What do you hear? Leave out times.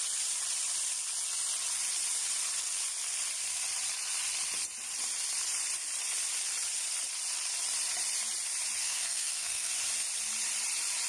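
Whole spring chickens sizzling steadily as they brown in an enamelled cast-iron pot.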